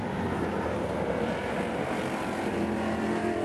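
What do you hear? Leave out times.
Engines of a pack of demo race cars running around a short oval track.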